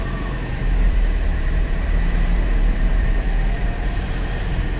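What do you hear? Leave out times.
A large vehicle engine running steadily with a deep rumble and a faint steady whine above it.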